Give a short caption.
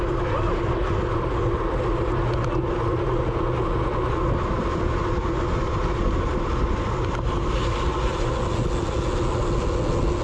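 Steady wind rush and road noise on a bicycle-mounted action camera at race speed, with a constant hum from the tyres and drivetrain running underneath.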